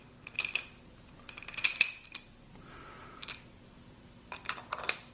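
Aluminium Mag-Lite flashlight parts and a plastic adapter sleeve handled by hand: a string of light clicks and clinks, thickest about one and a half seconds in and again near the end.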